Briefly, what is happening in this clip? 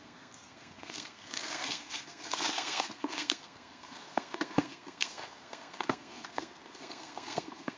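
Cardboard shipping box being opened by hand: irregular rustling, crinkling and tearing of cardboard and packing tape, with many short sharp clicks and taps.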